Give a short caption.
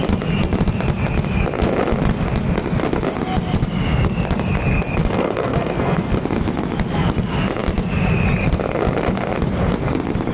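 Fireworks display: a dense, continuous barrage of shell bursts and crackling bangs.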